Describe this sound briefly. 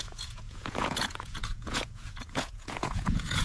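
Snow crunching in a series of irregularly spaced crunches over a low, steady rumble.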